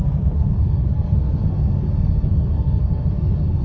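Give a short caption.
Honda GoldWing F6B's flat-six engine running at idle: a steady low rumble with no change in pitch.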